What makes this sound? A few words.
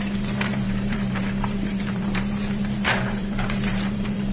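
photocopier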